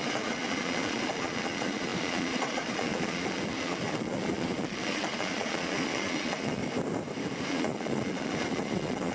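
Freight train wagons rolling past close below, a steady loud rumble and clatter of steel wheels on the rails, with wind buffeting the microphone.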